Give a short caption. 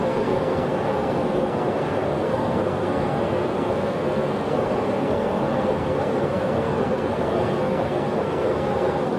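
Boeing 737 turbofan engine being started, the pneumatic starter turning it at low speed: a steady rushing noise with a steady whine through it.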